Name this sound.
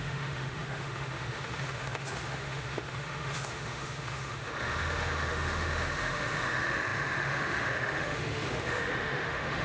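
truck engine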